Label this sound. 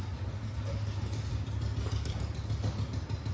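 rumble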